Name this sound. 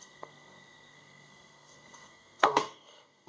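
blender part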